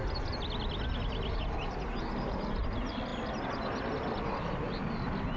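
Songbird singing: a quick high trill about half a second in, then scattered chirps, over a steady low rumble.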